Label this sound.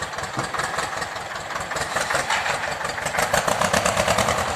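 tractor engine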